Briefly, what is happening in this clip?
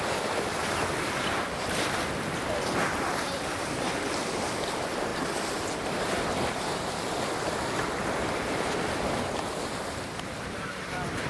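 Lake Michigan waves washing and splashing against a concrete breakwater, with wind buffeting the microphone, a steady rushing noise throughout.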